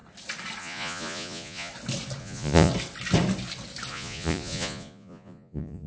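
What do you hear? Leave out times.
Kitchen tap running onto halves of a dried coconut being rinsed in a stainless steel sink, water splashing off the shell and the sink bottom.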